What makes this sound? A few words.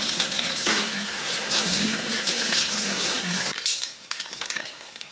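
water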